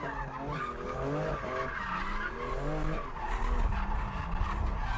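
BMW M2 Competition's twin-turbo straight-six revving hard, its pitch rising and falling repeatedly, with tyres squealing as the car drifts, heard from inside the cabin. A heavy low rumble builds in the second half.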